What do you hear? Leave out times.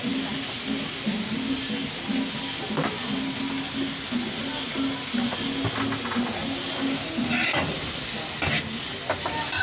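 Chopped cabbage sizzling as it is stir-fried in a pan.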